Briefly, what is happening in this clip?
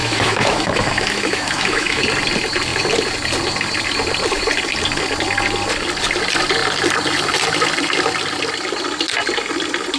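Water running steadily, with scattered sharp clicks and knocks over it.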